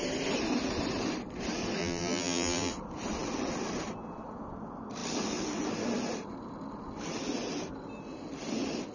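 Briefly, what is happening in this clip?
RC rock crawler's electric motor and drivetrain whining in stop-start bursts as the throttle is worked, with the hiss of its tyres digging through snow.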